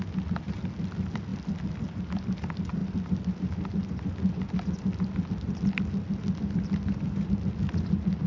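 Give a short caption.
Rain falling, with scattered raindrops ticking close by, over a steady low rumble that slowly grows louder: steam locomotive 65 018 approaching with its freight train.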